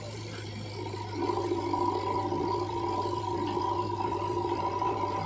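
JCB 3DX backhoe loader's diesel engine running steadily, with a louder steady whine of the engine and hydraulics under load coming in about a second in as the arm moves.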